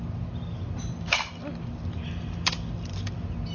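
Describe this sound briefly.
Sharp clacks from a Crosman Legacy 1000 multi-pump air rifle being worked.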